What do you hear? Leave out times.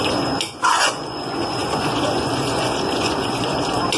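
A metal spoon stirring thick cluster-bean curry in a metal kadai, with a few clinks and scrapes against the pan over a steady low hiss.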